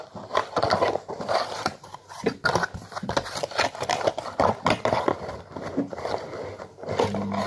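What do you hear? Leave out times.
Chocolate packaging handled close to the microphone, crinkling and rustling in irregular bursts with scattered sharp clicks.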